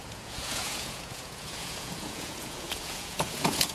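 Brush and leaves rustling and scraping as a Coleman 15-foot canoe is dragged and lifted out of overgrown bushes, with a few sharp knocks of the hull near the end.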